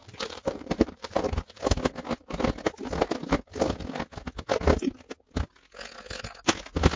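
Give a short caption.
Clear plastic storage bins of markers being lidded and stacked on a table.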